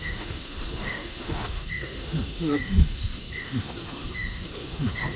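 Steady high-pitched drone of tropical forest insects, with a short high note repeating evenly a little more than once a second.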